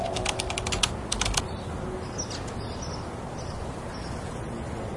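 A quick run of light clicks like computer keyboard typing, lasting about a second and a half, then faint high chirps over a steady low background noise.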